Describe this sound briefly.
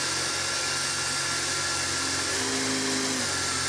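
Electric hand drill running steadily as its bit bores into the metal back plate of a combination padlock clamped in a vise.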